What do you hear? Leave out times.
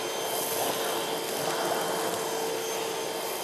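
Milwaukee M18 FUEL 2-gallon cordless wet/dry vac (0880-20) running steadily with a constant motor whine over the rush of air, its floor nozzle sucking sawdust off a wooden board.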